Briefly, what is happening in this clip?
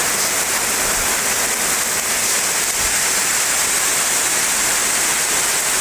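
Heavy rain pouring down steadily on fields and garden plants, a continuous even hiss.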